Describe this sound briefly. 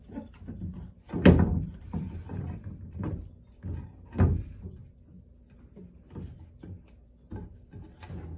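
A wooden plank knocking and scraping against the frame of a sliding patio door and the wooden deck as a dog tries to carry it through in its mouth. The knocks come irregularly.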